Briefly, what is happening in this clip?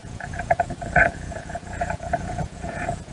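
Underwater recording of Dungeness crabs working at a plastic-mesh bait cage: irregular clicking and scraping of claws and legs on the cage, over a low rumble.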